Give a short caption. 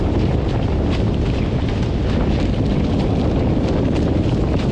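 Strong wind buffeting the microphone: a loud, steady rumble with hiss above it and scattered small crackles.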